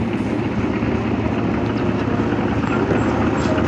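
Construction machinery engine running steadily: a continuous low, rough drone that slowly grows a little louder.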